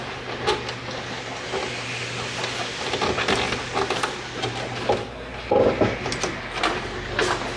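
Scattered clicks and rustles of hands handling power cables and plastic connectors on a motherboard in an open desktop PC case, with a louder cluster of knocks about five and a half seconds in.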